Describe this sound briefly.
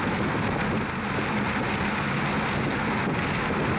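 Steady road noise of a car driving at highway speed, heard from inside the cabin: tyres on asphalt, engine and wind, with a constant low hum.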